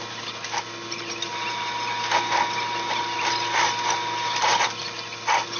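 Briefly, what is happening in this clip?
Aerosol spray-paint can hissing in many short, faint bursts over near silence.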